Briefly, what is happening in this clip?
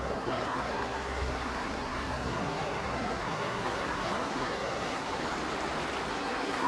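Ocean waves breaking and washing up a sand beach: a steady rush of surf.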